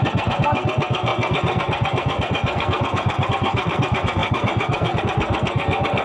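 Small outrigger fishing boat's engine running steadily, with an even, rapid chugging beat.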